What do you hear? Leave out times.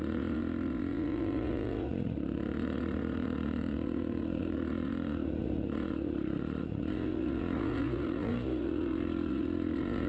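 Dirt bike engine running hard on the trail, its note rising and falling again and again as the rider works the throttle and gears, picked up close from a camera mounted on the bike.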